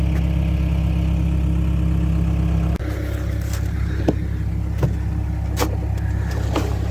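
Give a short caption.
A Stihl MS 261 C chainsaw.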